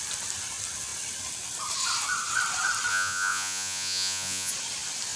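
Small portions of fish-roe and gram-flour batter frying in hot oil in a steel kadai, a steady sizzle. A faint thin whine sounds for a couple of seconds midway, and there is one light click near the end.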